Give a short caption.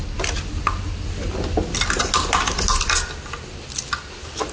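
Scattered light clicks and knocks of hand work on the engine, such as tools and parts being handled and connectors or fasteners going back on.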